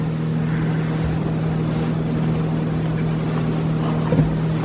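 A steady low hum with a few fainter tones above it, and two brief knocks near the end.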